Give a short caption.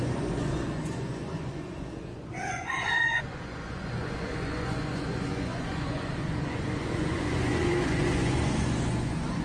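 Bướm chân xanh fighting rooster crowing, over a steady low rumble.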